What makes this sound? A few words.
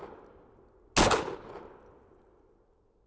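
shotgun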